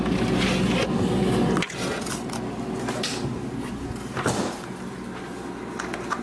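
Plastic clicks and knocks as the ice maker's fill-tube piece is pushed down and worked loose from the freezer wall, over a steady low hum that drops away about one and a half seconds in.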